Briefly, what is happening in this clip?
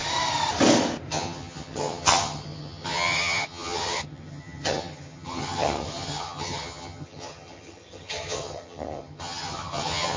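Corded electric drill driving screws in short bursts, its motor spinning up and down, among sharp clicks and knocks as corner bead is fitted onto gypsum board.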